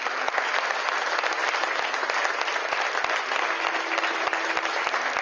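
A large audience applauding steadily, dense clapping throughout.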